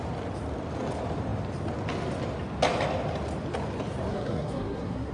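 Outdoor urban ambience of a busy plaza: a steady low background rumble with faint scattered clicks, and one sharp knock about two and a half seconds in.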